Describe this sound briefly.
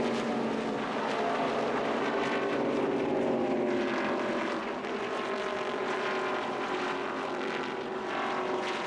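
A NASCAR stock car's V8 engine heard from inside the cockpit.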